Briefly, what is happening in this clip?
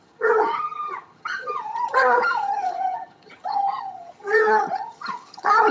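Cocker spaniel–hound mix baying and barking over and over in drawn-out calls that bend up and down in pitch, with short gaps between them.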